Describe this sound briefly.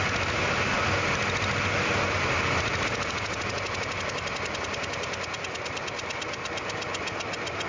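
Engine-powered rice thresher running steadily.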